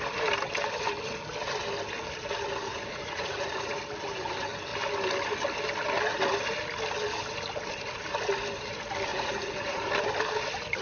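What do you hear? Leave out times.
Water swirling and draining down the central hole of a whirlpool vortex, a steady rush of water with a wavering hum beneath it.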